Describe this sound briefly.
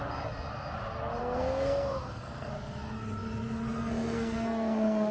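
Drift car running sideways: the engine's revs swinging rapidly up and down with the throttle while the tyres squeal and skid.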